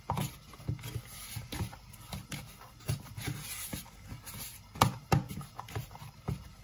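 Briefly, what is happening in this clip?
Hands rubbing dry flour and dough crumbs off the fingers, a faint rustle.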